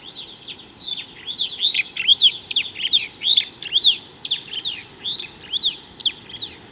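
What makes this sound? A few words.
bird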